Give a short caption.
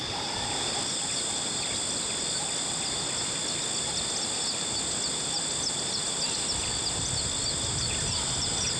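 A steady, high-pitched insect chorus with several piercing tones held together.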